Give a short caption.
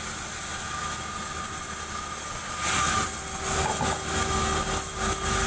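Sawmill band saw ripping durian wood: about five loud passes of cutting noise as slabs are pushed through the blade, with the saw running steadily and more quietly between cuts.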